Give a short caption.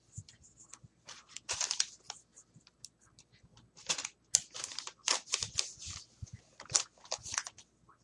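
Paper and plastic packaging being handled and unwrapped, rustling and crinkling in irregular bursts with short pauses.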